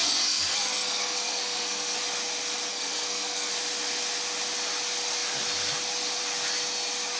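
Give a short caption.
Canister vacuum cleaner running steadily with a constant whine, its brush nozzle being drawn through a cat's fur.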